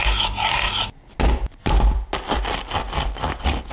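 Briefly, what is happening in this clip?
A kitchen knife cutting a red onion on a plastic cutting board: sharp knocks of the blade on the board, some in quick chopping runs, with scraping between them.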